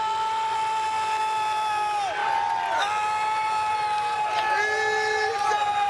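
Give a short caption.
A man yelling in celebration of a home run in three long, high-pitched held shouts, each dropping in pitch as it ends. Other fans' voices shout along briefly over a crowd in the background.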